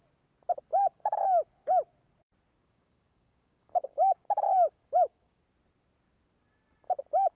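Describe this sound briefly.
Spotted dove cooing.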